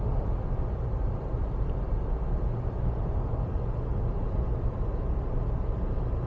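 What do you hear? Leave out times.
Steady low rumble of road and engine noise inside a Toyota Tacoma pickup's cab as it drives along.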